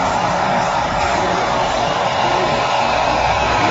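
Steady faint hiss of background room noise, with no distinct event.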